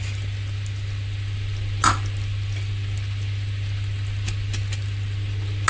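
A metal spoon clinks sharply twice, a few seconds apart, while hot honey is spooned over cornflakes in silicone molds, over a steady low hum.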